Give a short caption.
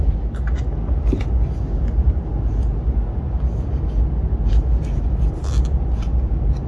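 Crisp clicks and rustling of paper and cardboard packaging as a coiled charging cable in its paper wrap is lifted out of the box and handled, over a steady low hum.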